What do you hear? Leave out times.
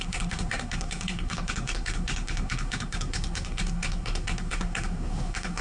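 Typing on a Keychron Q1 75% mechanical keyboard with an aluminium case and Gateron Phantom Brown switches: fast runs of key clicks.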